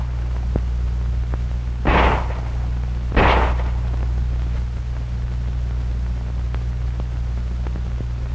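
Two M1911 .45 ACP pistol shots, just over a second apart, over the steady low hum and hiss of an old film soundtrack.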